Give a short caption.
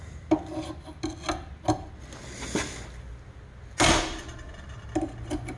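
Hammer tapping a screwdriver wedged into the split of a rusted-on bushing sleeve on a lower control arm shaft, to spread it off the shaft.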